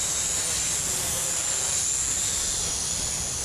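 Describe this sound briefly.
Toy quadcopter's small motors and propellers whining in flight, the high pitch wavering up and down as the throttle changes, over a low rumble of wind on the microphone.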